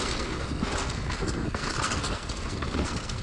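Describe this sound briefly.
Downhill mountain bike running fast down a dirt trail: a constant rush of wind and tyre noise, with the bike rattling and knocking over bumps throughout.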